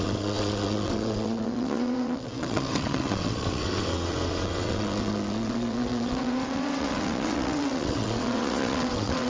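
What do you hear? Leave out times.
Enduro dirt bike engine heard from on board, revving up and down as the rider accelerates and shifts along a bumpy dirt track, with the pitch climbing and falling again and again.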